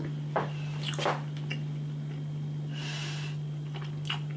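A person chewing a mouthful of beef cheeseburger: a few soft, separate wet clicks and smacks, with a short soft hiss about three seconds in. A steady low hum runs underneath.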